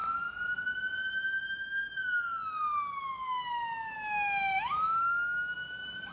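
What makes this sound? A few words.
siren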